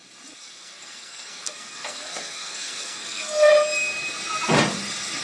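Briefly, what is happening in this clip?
Narrow-gauge steam locomotive standing with steam hissing.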